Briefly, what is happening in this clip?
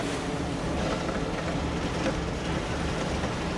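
Diesel engine of a Liebherr demolition excavator running steadily under load while its hydraulic crusher jaw bites into a reinforced-concrete slab, with scattered cracks and crunches of breaking concrete and falling debris.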